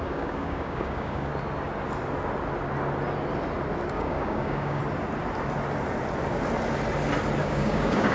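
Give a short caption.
Steady city street ambience, mostly the hum of passing traffic.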